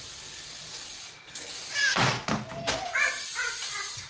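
Aerosol spray-paint can hissing steadily as paint is sprayed through a stencil onto the ceiling, stopping about one and a half seconds in. A loud short sound follows about two seconds in, then a few shorter high calls.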